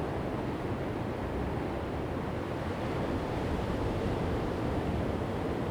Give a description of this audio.
In the dock, sound of the waves, Zoom H2n MS +XY